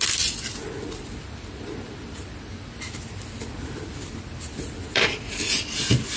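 Mostly near silence with faint handling noises from sewing a crocheted ear onto an amigurumi head: a short scratchy click just after the start, another sharp click about five seconds in, then soft rustles of yarn.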